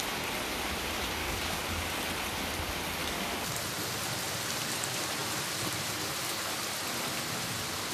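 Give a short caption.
Steady rain falling on a garden patio and planters.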